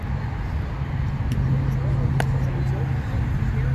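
A single sharp crack about two and a half seconds in: a wooden bat hitting the ball. Under it runs a steady low hum with faint voices.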